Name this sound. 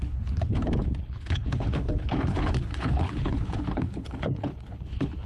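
fish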